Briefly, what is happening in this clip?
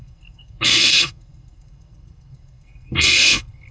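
Barn owl owlets giving their hissing food-begging calls.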